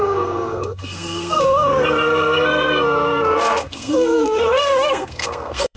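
A black-and-tan dog howling in three long drawn-out notes that slide up and down in pitch, the last one wavering.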